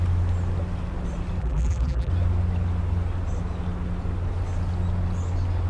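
Creek chub frying in a small pot of oil on a butane camp stove: a steady low hum and hiss with a few faint light crackles.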